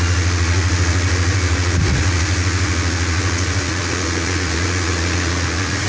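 Small electric toy fan with a plastic propeller running: a steady low motor hum with a fast, even pulsing as the blades spin.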